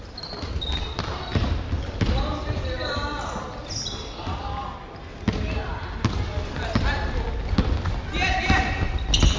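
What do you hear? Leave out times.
Basketball game in a reverberant gymnasium: a basketball bouncing on a hardwood court in irregular knocks, under players' and spectators' shouts and chatter.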